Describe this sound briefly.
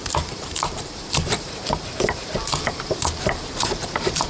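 Kitchen knife slicing red chillies on a thick round wooden chopping block.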